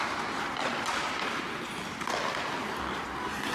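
Ice hockey game in a rink: a steady hiss of skates on the ice, with about five sharp clacks of sticks and puck.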